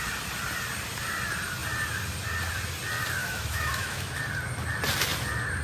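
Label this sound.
bird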